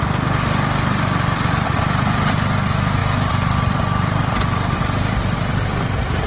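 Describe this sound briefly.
Gas snowblower engine running steadily while the machine clears snow and throws it from the chute.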